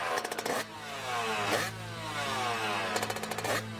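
Two-stroke motocross bike engine revved in three sharp blips, the pitch shooting up and then falling away slowly after each.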